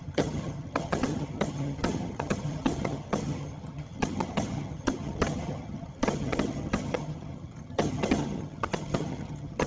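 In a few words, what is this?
fireworks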